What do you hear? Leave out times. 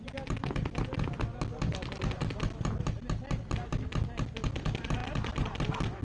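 Paintball markers firing throughout.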